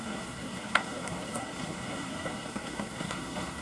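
A West Highland White Terrier eating from a metal-lined bowl, with two sharp clicks against the bowl near the start and about a second in, then faint small ticks over a steady background hum.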